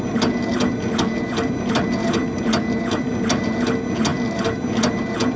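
Laser engraver running a rotary engraving job: its stepper motors whir steadily as the head scans the turning bamboo cylinder, with a regular tick a few times a second.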